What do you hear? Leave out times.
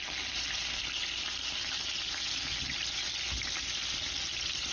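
Biscuit-dough cherry hand pies frying in vegetable oil in a cast-iron skillet: a steady sizzle with fine crackling.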